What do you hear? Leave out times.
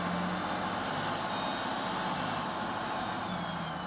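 Volvo BM 4500 wheel loader's diesel engine working hard under load while it digs and lifts overburden. The engine swells and eases several times as the bucket is worked.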